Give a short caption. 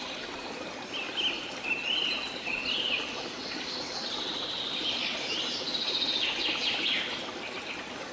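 Birds singing and chirping in repeated bursts over a steady rush of running water.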